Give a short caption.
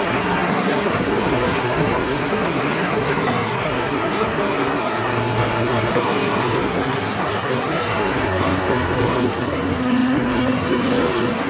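Boeing 737-700's CFM56-7B turbofan engines running at taxi power as the airliner turns onto the runway to line up for takeoff.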